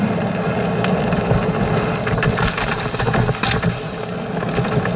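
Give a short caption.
Mountain bike riding down a dirt and gravel trail: a steady rumble of tyres and wind, with frequent clatters and knocks as the bike goes over stones and bumps.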